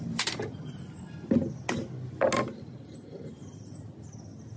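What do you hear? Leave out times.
Sharp knocks and clicks of tools and engine parts being handled, about six in all.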